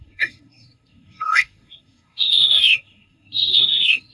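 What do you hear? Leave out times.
Oriental magpie-robin singing in a fast, varied stream: short whistled notes, many sliding up or down in pitch, alternate with harsh, scratchy rasping phrases.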